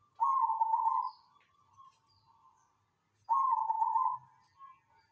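Zebra dove (perkutut) cooing: two loud phrases about three seconds apart, each a quick run of notes lasting about a second, followed by softer notes.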